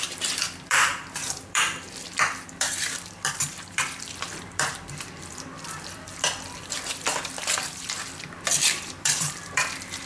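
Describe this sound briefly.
A metal spoon stirring and scraping around a stainless steel bowl, mixing soft mashed roasted eggplant with chopped greens and spices.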